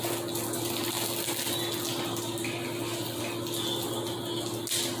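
A steady low hum over a faint hiss, with a single sharp click near the end.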